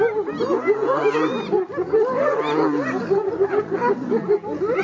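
Several wild animals calling at once in a fight: quick, short, yelping notes repeat several times a second over lower, drawn-out growling calls that rise and fall.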